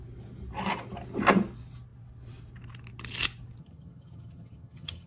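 Hands picking up a metal thumb-turn euro lock cylinder and brass key from a wooden table: a few short scraping handling noises, then a single sharp metallic click near the end as the key goes into the cylinder.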